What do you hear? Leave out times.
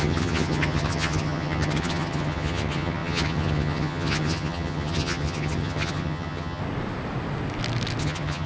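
Crinkling and tearing of a Wall's Paddle Pop plastic ice-cream wrapper as it is squeezed, torn open and peeled off the ice lolly. There is a long run of crackles.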